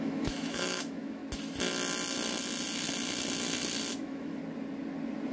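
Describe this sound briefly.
TIG welding arc on aluminium struck in short bursts, a hissing crackle.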